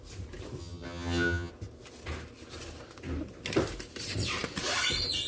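Trading cards and their paper pack wrapper being handled: soft rustling and small clicks, then louder paper crinkling for the last second and a half or so.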